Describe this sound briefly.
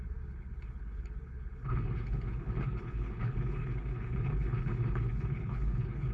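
Sling 2's Rotax 912 flat-four engine heard from inside the cockpit during a touch-and-go: a low throttled-back rumble.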